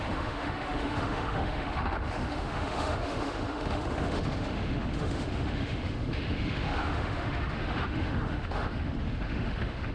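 Wind rushing over the microphone while a mountain bike rolls fast down a loose dirt and gravel track, with steady tyre noise and a few light rattles.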